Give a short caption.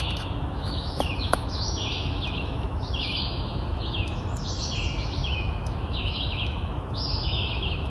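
Songbirds calling in the woods: many short, high chirps overlap and repeat without a break, over a steady low rumble.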